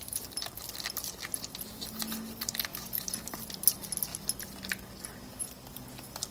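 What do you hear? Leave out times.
Maltese mother dog licking and cleaning her newborn puppies: faint, irregular wet licking and smacking with many small clicks.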